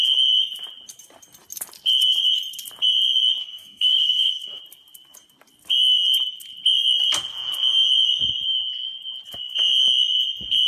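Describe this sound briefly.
Wheelock fire alarm horns sounding the temporal-three evacuation pattern.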